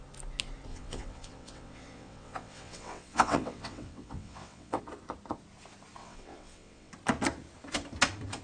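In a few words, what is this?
parchment paper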